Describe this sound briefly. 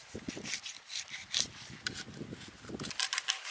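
A knife slicing along a garfish's backbone and scraping on a cutting board as the fillets are cut away: an irregular run of short scrapes and clicks.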